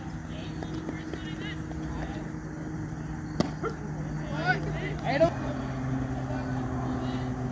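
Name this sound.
engine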